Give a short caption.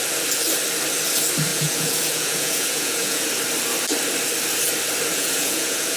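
Kitchen knife scoring a mango half on a plastic cutting board: scattered soft clicks as the blade taps the board.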